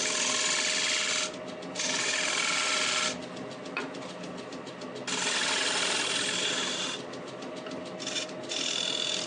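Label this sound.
wood lathe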